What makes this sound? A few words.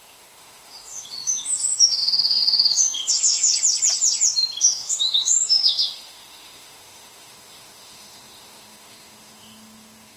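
bird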